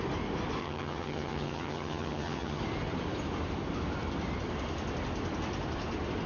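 Long CN freight train of autorack cars rolling past at close range: a steady rumble of steel wheels on the rails, with faint clicks near the end.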